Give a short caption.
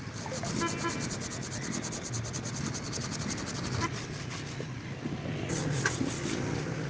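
Hand sanding the edge of a fiberglass door: quick back-and-forth rubbing strokes in several spells with short pauses.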